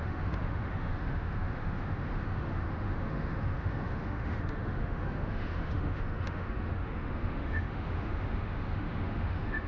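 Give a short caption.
Steady road and engine noise inside a moving car's cabin, with tyres and engine running evenly at road speed.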